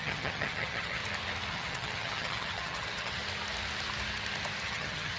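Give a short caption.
Model train of Burlington Northern locomotives pulling freight cars, its wheels rolling on the track over a steady motor hum, growing louder as it approaches.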